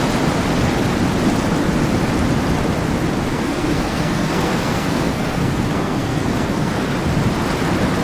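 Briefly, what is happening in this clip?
Steady rush of waves and churning boat wake, with wind buffeting the microphone.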